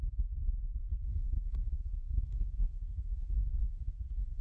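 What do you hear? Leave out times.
Wind buffeting a phone's microphone: a loud, uneven low rumble with a few faint clicks.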